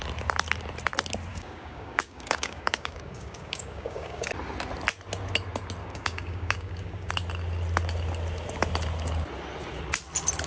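A glass sauce bottle tumbling down concrete steps, knocking and clinking against the step edges in a quick, irregular run of sharp hits, with a low steady rumble underneath.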